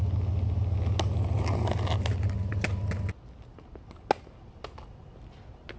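Small plastic Penny skateboard wheels rolling on rough asphalt: a steady low rumble with gritty crackles. It stops suddenly a little over two and a half seconds in, leaving a quieter stretch with a few sharp clicks.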